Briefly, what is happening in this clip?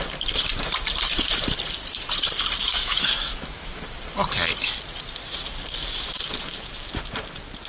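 Crackling, rustling handling noise with many small sharp clicks as a hooked chub is played on a light rod through dry brush and drawn into a landing net.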